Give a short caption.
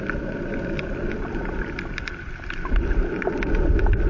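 Muffled underwater sound picked up by a camera held beneath the surface while snorkelling over a coral reef.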